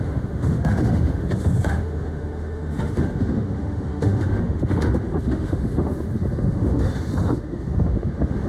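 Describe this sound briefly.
Mack front-load garbage truck's diesel engine running while its front arm lifts a wheeled trash cart over the cab and tips it into the hopper, with scattered knocks and clatter from the cart and the arm.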